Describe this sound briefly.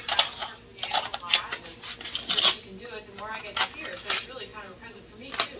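Prismacolor coloured pencils clicking against one another and their case as they are handled and sorted: sharp, irregular clicks.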